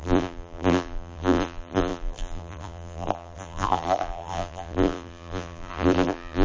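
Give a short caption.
Close-miked crunching as carbonate ice is bitten and chewed: a dense run of sharp cracks and crunches.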